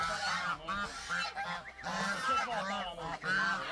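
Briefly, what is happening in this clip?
A flock of domestic geese honking repeatedly, with many short calls overlapping.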